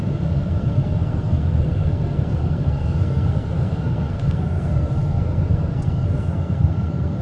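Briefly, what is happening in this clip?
Steady low rumble heard inside a stationary car's cabin, with faint steady higher tones above it.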